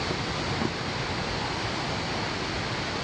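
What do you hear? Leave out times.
Steady rush of water from a rainforest waterfall or creek.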